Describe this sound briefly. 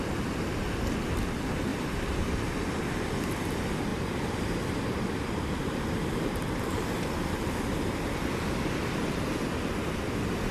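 Steady rush of whitewater pouring out of a stone dam outlet into a river pool, heard close by.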